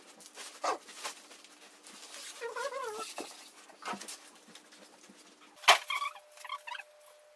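Handling noise as a black refrigerator is lifted out of its plastic wrapping: scattered sharp knocks and clicks, with a short wavering squeak about two and a half seconds in.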